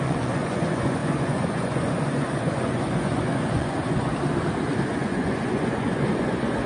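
Creek water pouring in a small cascade over granite boulders, a steady, even rushing.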